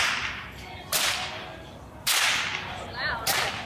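A whip cracked four times, roughly once every second or so. Each sharp crack is followed by a short fading tail.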